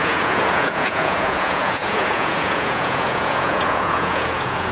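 A large pack of road-racing bicycles passing close by: tyres hissing on asphalt, with the ticking of many freewheel hubs as riders coast.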